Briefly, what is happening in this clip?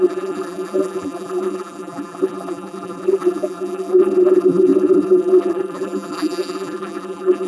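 Scuba diver breathing through a regulator underwater.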